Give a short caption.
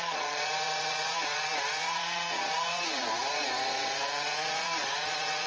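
STIHL MS 382 two-stroke chainsaw cutting a durian trunk.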